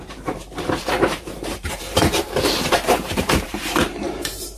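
Handling noise from model truck kit parts being picked up and turned over: irregular rustling with clicks and knocks, the sharpest about two and four seconds in.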